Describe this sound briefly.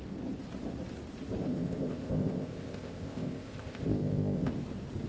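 Thunderstorm.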